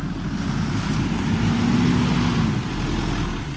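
A 4x4 off-road vehicle's engine running under load, rising in pitch and getting louder about one and a half seconds in, then easing off.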